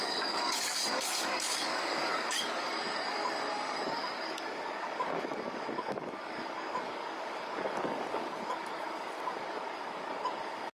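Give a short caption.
G:link light-rail tram passing close and rounding a curve.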